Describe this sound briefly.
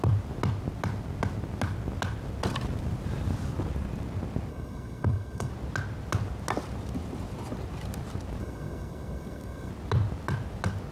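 Knife being batoned through firewood.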